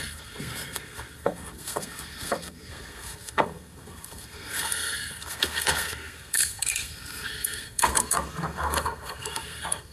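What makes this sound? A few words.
wrench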